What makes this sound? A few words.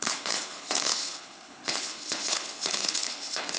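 MIG welder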